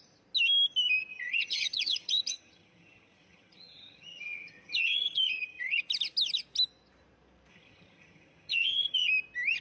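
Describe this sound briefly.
Oriental magpie-robin (kacer) singing loud phrases of rapid, varied high whistled notes, one phrase after another with short pauses between.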